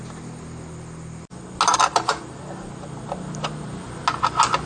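Two short bursts of light metallic clinking and jangling, about one and a half seconds in and again about four seconds in, over a faint steady low hum.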